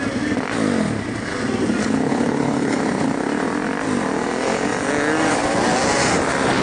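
Sport ATV engine running close up and revving as the quad rides, its pitch rising and falling repeatedly and climbing through a longer rev from about halfway in.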